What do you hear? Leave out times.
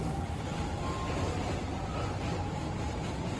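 Kita-Osaka Kyuko 8000 series electric train pulling out of a station.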